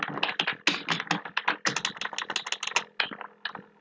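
Computer keyboard being typed on: a quick run of key clicks as a name is entered, with a short pause a little past two and a half seconds in.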